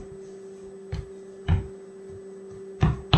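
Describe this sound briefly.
Sneaker soles stepping and tapping on a wooden floor.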